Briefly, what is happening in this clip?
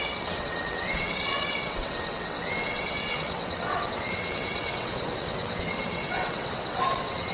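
Forest ambience of steady, high-pitched insect trilling.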